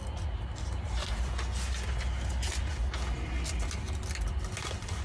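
Thin Bible pages being leafed through: a run of soft paper flicks and rustles, over a steady low hum.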